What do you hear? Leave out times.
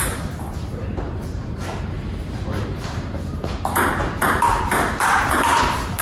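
Table tennis ball clicking off paddles and the table in rallies.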